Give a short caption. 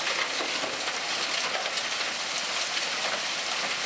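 Rubble Master RM80 mobile impact crusher running under load, crushing rock: a loud, steady clatter and rattle of stone through the machine.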